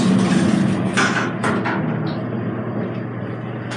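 Fujitec traction elevator car descending: a steady low hum of the ride, with a few light clicks in the first two seconds, growing a little quieter.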